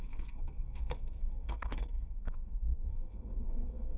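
Ford Escape V6 being driven, heard from inside the cabin: a steady low rumble of engine and road with scattered rattles and clicks. A steady low hum comes in about three seconds in as the revs rise.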